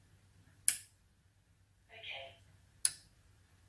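A relay on a Sonoff 4CH Pro board clicking on about a second in and clicking off again about two seconds later: one momentary pulse of a channel in inching mode, answering a voice command. A brief faint voice-like sound comes between the two clicks.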